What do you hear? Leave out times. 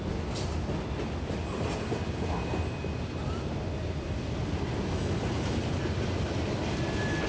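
Loaded freight cars rolling steadily past, the steel wheels making a continuous rolling noise on the rails, with a few faint knocks and brief high-pitched wheel squeals now and then.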